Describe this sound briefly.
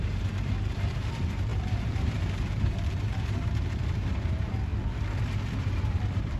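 Heavy rain drumming on a car's roof and windows, heard from inside the car, over a steady low rumble.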